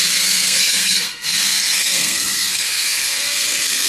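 Compressed air hissing out of a Lego Technic pneumatic system, in two long hisses with a short break about one and a half seconds in.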